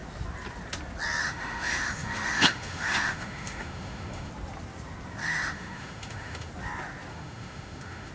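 A bird calling in a string of short repeated calls, several in quick succession about one and a half to three and a half seconds in, then spaced a second or more apart. A single sharp click comes just after two and a half seconds in.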